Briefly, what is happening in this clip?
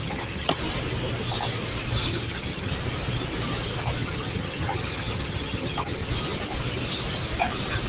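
Computer mouse button clicks: about nine sharp, short clicks at irregular intervals, several coming in quick pairs, over near-silent room tone.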